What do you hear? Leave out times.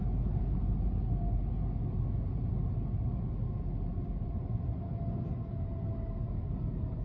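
Canada Line SkyTrain running along its elevated guideway, heard from inside the car: a steady low rumble with a faint whine that drifts in pitch.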